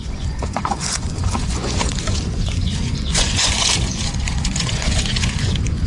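Close handling noise while a freshly caught fish is held and unhooked: light clicks and rustling on dry leaves, with one brief, louder rustle about three seconds in.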